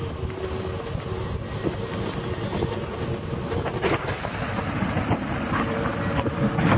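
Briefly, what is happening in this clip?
Hankyu 3000-series electric train pulling in close along the station platform, its wheels clicking over the rail joints, over a steady rolling rumble and a steady hum.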